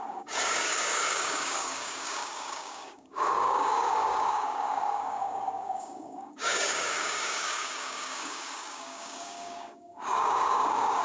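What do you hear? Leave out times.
Deep, forceful Wim Hof method breathing, loud and close.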